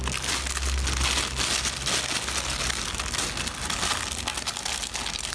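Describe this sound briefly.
Clear plastic wrapping crinkling continuously as it is handled and peeled off a ring binder.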